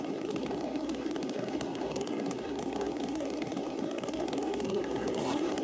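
Robin Plus RCS-99 two-stroke chainsaw idling steadily, with one brief throttle blip, a quick rise and fall in engine pitch, about five and a half seconds in.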